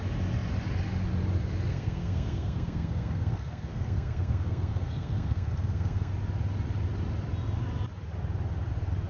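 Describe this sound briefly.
Dense street traffic of motorbikes, scooters and cars moving slowly: a steady low engine hum with haze from tyres and passing vehicles.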